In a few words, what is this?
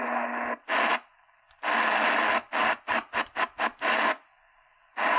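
shortwave radio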